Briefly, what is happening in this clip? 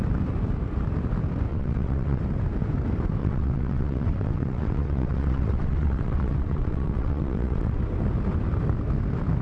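Scooter ride: a steady, loud rumble of wind on the microphone mixed with the scooter's engine and road noise.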